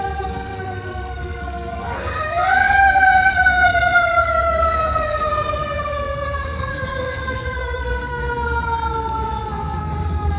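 Fire engine's mechanical siren in a long falling wail. It winds back up quickly about one and a half seconds in, then coasts slowly down again as the truck moves away, over a low engine rumble.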